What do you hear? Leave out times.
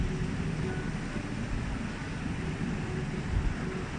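Apple sorting and grading line running: a steady machine noise of conveyors and rollers, with a faint hum and a few low knocks.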